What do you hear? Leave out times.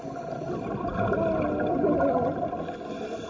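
Scuba diver's regulator heard underwater.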